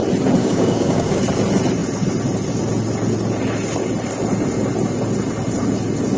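Loud, steady aircraft cabin noise: engine drone and rushing air, with a low hum underneath.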